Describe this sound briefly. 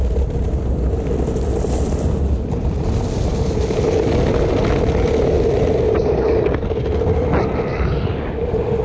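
Skateboard's 64 mm urethane wheels rolling fast down an asphalt street: a steady rumble with a constant hum running under it.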